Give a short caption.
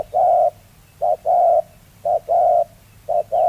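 Spotted doves cooing.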